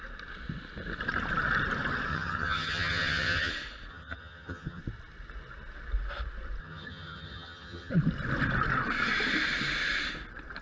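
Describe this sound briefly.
A scuba diver breathing through a regulator underwater.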